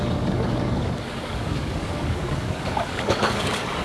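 Steady rush of wind and sea from a sailboat moving under sail, with wind buffeting the microphone.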